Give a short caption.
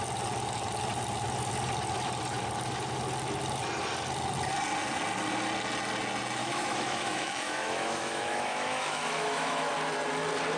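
Two drag-race cars' engines running loudly at a steady idle while staged at the starting line.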